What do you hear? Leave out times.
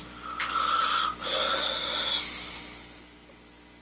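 Computer keyboard keystrokes with scattered sharp clicks.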